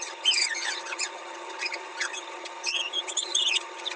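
A quick run of high-pitched squeaks and chirps, short rising and falling whistles, over a faint steady tone.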